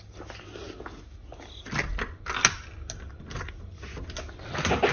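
Footsteps and handling noise: a few irregular knocks and clicks, the sharpest about two and a half seconds in, with a cluster of clunks near the end.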